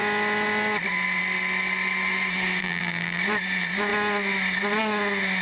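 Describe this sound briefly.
Historic Formula 3 racing car engine at racing speed, heard onboard: revs climb through the gears and drop under braking for slow corners.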